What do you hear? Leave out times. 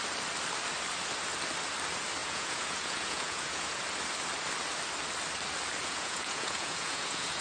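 Steady rainfall, an even hiss of rain falling on a surface with no thunder, used as the masking track of a subliminal affirmation recording.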